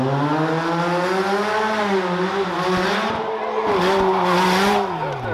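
Rough truck's racing engine held at high revs, its pitch wavering up and down, with a rush of noise between about two and a half and four and a half seconds in, then the revs falling away sharply near the end as the throttle comes off.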